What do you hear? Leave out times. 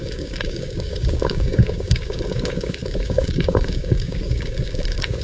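Underwater sound picked up by a diving camera.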